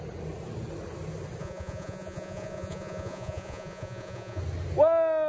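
A steady low outdoor rumble, like distant traffic or wind on the microphone, with no clear sound of the putt. Near the end a louder pitched, wavering tone comes in.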